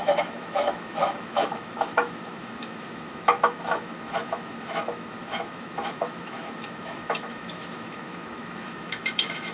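Screwdriver turning the wheel-guard screws into a bench grinder's cast-iron housing: light clicks and scrapes of the tip in the screw heads, coming in short clusters with pauses between.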